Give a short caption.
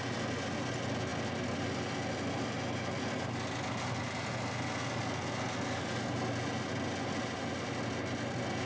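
1960s Boice-Crane 14-inch bandsaw running with a new blade fitted: a steady motor hum and blade whir while the blade's tracking on the wheels is checked.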